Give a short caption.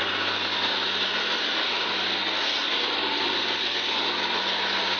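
An engine running steadily with an even drone and a dense rushing hiss over it, unchanging in level.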